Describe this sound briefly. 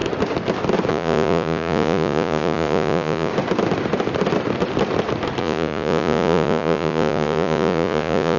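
Fireworks fired in a dense barrage: a loud, continuous rattle of overlapping bangs and crackles with no break between shots.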